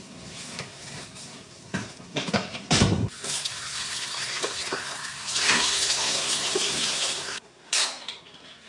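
Bathroom tap running into a sink for about two seconds while hands splash water, with a few loud knocks before it and a couple of short bumps after.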